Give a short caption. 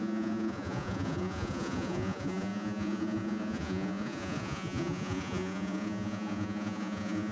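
Honda dune buggy's single-cylinder four-stroke engine heard from on board, running hard at steady high revs. The revs drop and climb back several times as the throttle is lifted and reopened, over constant wind and tyre noise.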